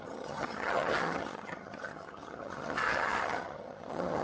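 Skateboard wheels rolling over the concrete of an empty swimming pool. The rolling roar swells loudly twice, about a second in and again about three seconds in, and eases between.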